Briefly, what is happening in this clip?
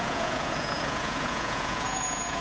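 Fire engine's siren giving two long whoops that rise quickly and fall slowly.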